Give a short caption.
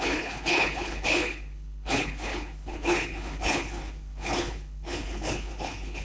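Thin-kerf Japanese hand saw cutting down the sides of finger (box) joints in a board held in a vise: quick, even back-and-forth strokes, with several brief pauses between cuts.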